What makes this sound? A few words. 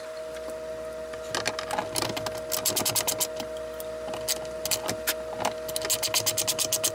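drill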